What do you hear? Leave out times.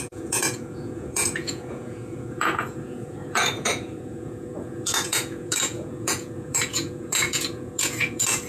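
A metal spoon clinking and tapping against a glass bowl and small dishes as spices and pastes are spooned in, in a long irregular series of sharp clinks.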